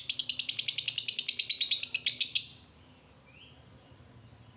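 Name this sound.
lovebird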